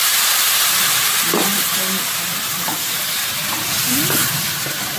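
Raw chicken pieces sizzling in hot oil and fried onion-spice masala in a pan, with a spoon scraping as they are stirred. The sizzle is loudest in the first second and eases a little, with a few separate scrapes later on.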